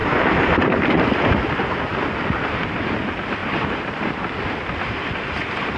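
Steady rushing noise of a dogsled running over the snow trail behind the team, with wind on the microphone; a few knocks in the first second and a half.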